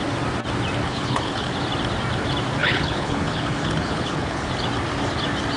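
Outdoor evening ambience: small birds chirping again and again over a steady background hiss and a faint low hum, with one short click.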